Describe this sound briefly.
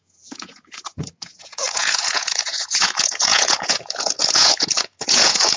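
Foil trading-card pack being torn open and its wrapper crinkled by hand.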